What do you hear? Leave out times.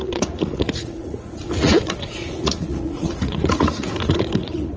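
Handling noise from a hand-held camera: irregular clicks, knocks and rubs from fingers and grip moving against the body of the device close to the microphone, some of them sharp.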